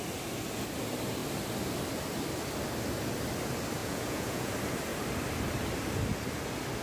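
Tall waterfall pouring: a steady, dense rush of falling water, which drops away sharply near the end.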